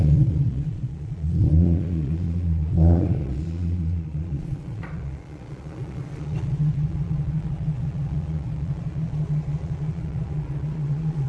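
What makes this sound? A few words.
car engine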